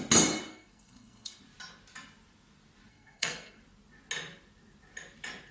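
Metal handle bars of a hand-push vegetable seeder knocking and clicking against its frame as the handle is fitted: a louder clatter at the start, then a handful of separate sharp clicks.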